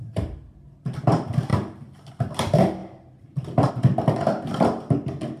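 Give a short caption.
Hard plastic speed-stacking cups clattering in quick runs of clicks and knocks as a 3-6-3 stack is built up and taken down.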